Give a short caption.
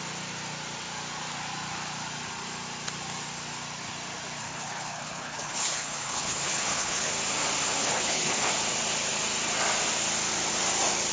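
Small gasoline engine of a pressure washer running steadily.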